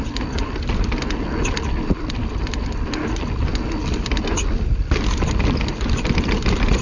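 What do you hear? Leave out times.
Mountain bike riding down a dirt trail: a steady low wind rumble on the microphone, tyre noise and a frequent rattle of clicks and knocks from the bike over the ground.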